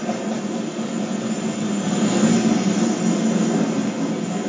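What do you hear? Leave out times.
Loaded coal train's gondola cars rolling past, a steady rumble of steel wheels on rail.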